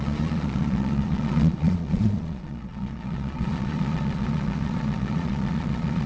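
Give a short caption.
1992 Ford F-350's engine idling steadily just after a hard cold start.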